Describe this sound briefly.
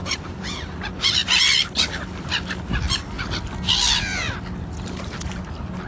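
Gulls calling in repeated bursts of harsh, falling squawks from several birds at once.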